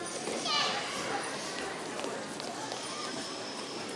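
Indistinct hubbub of children's and audience voices in a school gymnasium, with a high child's voice rising above it about a second in.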